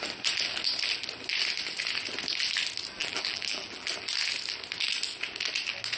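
Clear plastic bag crinkling as hands rummage in it, with painted domino blocks clicking against one another in quick, irregular clusters.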